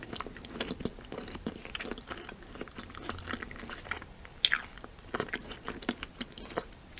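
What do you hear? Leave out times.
Close-miked chewing of sauce-coated seafood boil meat, with wet mouth and lip smacks and clicks throughout.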